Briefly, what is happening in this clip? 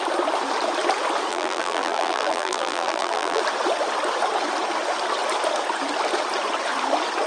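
A small forest brook babbling steadily, an even rush and trickle of water with no deep rumble.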